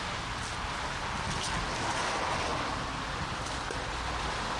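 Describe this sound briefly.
Outdoor noise of wind and passing street traffic, with patches of hissing and rustling and a few clicks as sand is poured from a bag onto driveway ice.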